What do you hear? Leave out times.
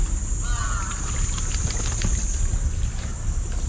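Outdoor pond ambience: a steady high-pitched insect drone with wind rumbling on the microphone.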